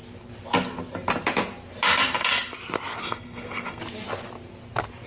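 Metal cookware and utensils clinking and clattering as a roasted chicken is lifted off a countertop oven's metal rack and pan. A quick run of sharp clinks starts about half a second in and lasts a couple of seconds, with one more clink near the end.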